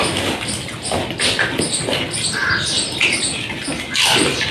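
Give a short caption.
Pani puri being eaten fast.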